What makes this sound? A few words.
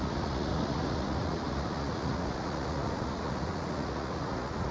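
ocean surf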